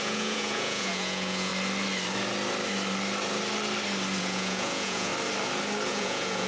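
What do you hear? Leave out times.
Ford F-series pickup's V8 diesel doing a burnout.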